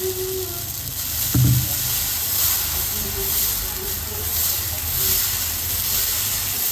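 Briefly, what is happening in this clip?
Dosa batter sizzling on a hot tawa as a ladle spreads it in circles.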